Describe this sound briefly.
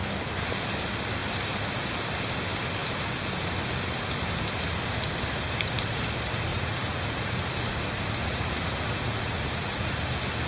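Steady rain falling, with a few sharp ticks scattered through it.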